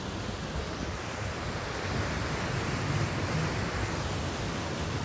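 Steady rushing of churning water in a moving boat's wake.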